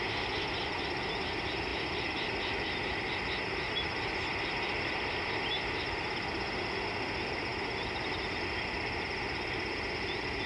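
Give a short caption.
Steady outdoor ambience at an African watering hole: a constant high-pitched chorus over a low rumble.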